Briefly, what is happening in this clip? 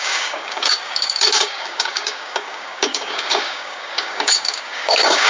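Sharp metallic clinks and clicks from a lathe chuck and workpiece being handled while a small brass muzzle brake is reset to stick out further from the jaws. The clinks come in scattered groups.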